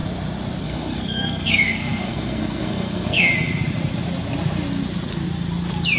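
Three short, high animal calls, each sliding down in pitch, spaced a couple of seconds apart, over a steady low engine hum.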